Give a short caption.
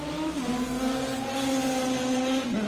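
Motorcycle engine revving hard as the bike accelerates toward and past.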